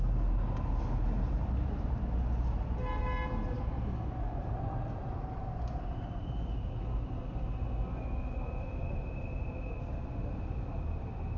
Soundscapes > Urban
A mono recording of a late-evening city protest in the Vake district of Tbilisi on 15_05_24. Features chanting crowds, calls of “Sakartvelo,” car horns, distant marching groups, and occasional children’s voices. A vivid and authentic urban protest atmosphere. If you’d like to support my work, you can get all my ambience recordings in one pack on a pay-what-you-want basis (starting from just $1). Your support helps me continue creating both free and commercial sound libraries! 🔹 What’s included?